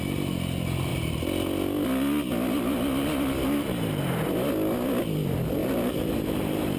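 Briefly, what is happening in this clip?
Yamaha YZ250F four-stroke motocross engine heard from on the bike while racing a dirt track.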